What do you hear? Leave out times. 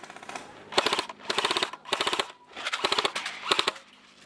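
Airsoft electric guns firing in full auto.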